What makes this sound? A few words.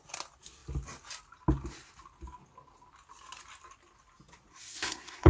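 chewing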